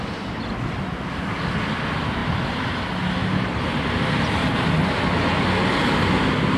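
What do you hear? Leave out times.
Road traffic going by.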